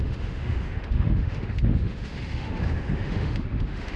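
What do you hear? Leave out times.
Mountain bike riding down a leaf-covered dirt trail: tyres rolling over dirt and dry leaves under a heavy rumble of wind buffeting the microphone, rising and falling with the terrain.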